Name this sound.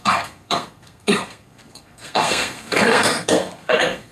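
cough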